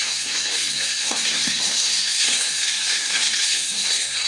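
Onions and soya chunks frying in mustard oil in a pan, a steady sizzling hiss.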